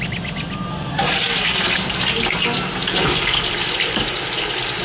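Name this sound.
rooster; frying oil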